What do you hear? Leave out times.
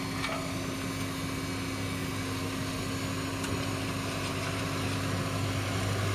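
Kubota M7171 tractor's 6.1-litre four-cylinder diesel engine running steadily under load while pulling a reversible plough.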